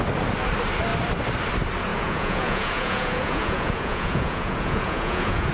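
Typhoon wind and heavy rain make a steady, loud rush, with gusts buffeting the microphone and adding an uneven low rumble.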